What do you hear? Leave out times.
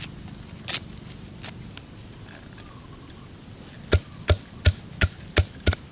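Knife chopping on a wooden cutting board.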